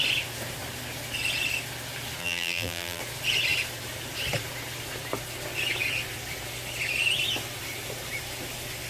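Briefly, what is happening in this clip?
Young parrot chick chirping in short, high, scattered calls over a steady low hum.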